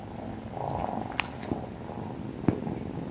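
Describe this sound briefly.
Oriental Shorthair cats purring steadily and softly.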